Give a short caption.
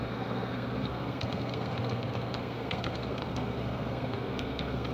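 Typing on a computer keyboard: a few scattered keystrokes.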